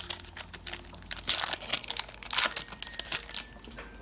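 Foil wrapper of a Pokémon booster pack crinkling as it is pulled open by hand: a run of irregular crackles, loudest about one and a half and two and a half seconds in.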